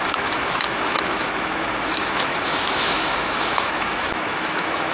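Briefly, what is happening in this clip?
A raccoon feeding at a dish.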